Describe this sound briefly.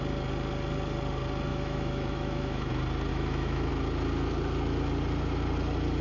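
NorthStar 37-ton log splitter's gasoline engine running steadily.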